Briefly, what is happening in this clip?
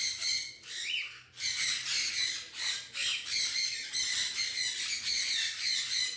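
Blue-and-gold macaw squawking.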